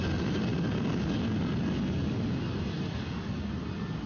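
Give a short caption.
Cessna Citation X business jet taking off, its two Rolls-Royce AE3007 turbofans at takeoff power: a loud, steady roar with a high whine that drops slightly in pitch as the jet passes.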